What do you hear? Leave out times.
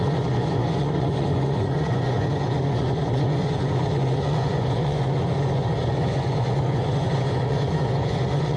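Waste oil burner firing under a pan of water: the blower and flame run steadily and loudly, with a strong low hum that does not change.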